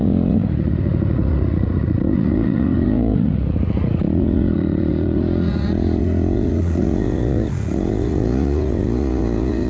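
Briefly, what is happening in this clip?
Dirt bike engine revving up and falling back again and again as the bike is ridden hard around a motocross track, pitch rising through each gear and dropping off for corners.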